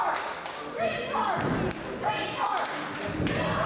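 Several heavy thuds of wrestlers' strikes and bodies hitting the ring in a gym hall, mixed with shouting voices.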